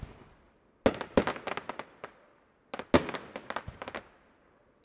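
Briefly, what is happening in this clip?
Daytime aerial fireworks bursting overhead.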